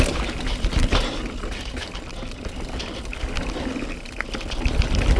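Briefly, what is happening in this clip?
Mountain bike riding fast down a dirt trail: tyres rolling over dirt and roots, with the bike rattling and ticking over bumps and wind rushing over the helmet-camera microphone.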